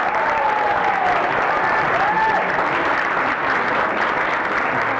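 Crowd applauding steadily, with a couple of cheering calls over the clapping.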